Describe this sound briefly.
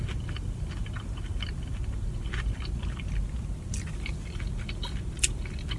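A person chewing and biting into a rib sandwich on soft sub bread, close to the microphone: many small wet mouth clicks and smacks.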